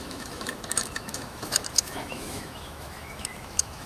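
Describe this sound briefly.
Metal clicks and clinks of two adjustable spanners being fitted onto the nut and bolt head of a split bolt wire clamp.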